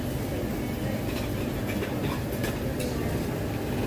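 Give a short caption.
Restaurant background noise: a steady low rumble with a few light clicks scattered through.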